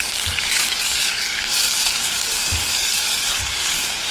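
Butter melting and sizzling gently over softened onions in a stainless steel saucepan, stirred with a spatula, with a few soft knocks against the pan.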